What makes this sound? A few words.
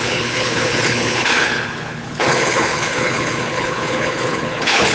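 rebar bender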